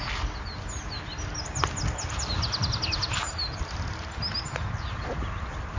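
A small songbird singing faintly: swooping whistled notes and a quick trill in the middle, over a steady low background rumble, with a few faint clicks.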